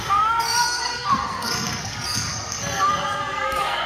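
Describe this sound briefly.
Basketballs bouncing on a hardwood gym floor, with sneaker squeaks and voices echoing around a large gym.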